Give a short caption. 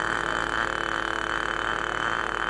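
Radio-control model airplane's small engine running steadily in flight, an even, high-pitched drone.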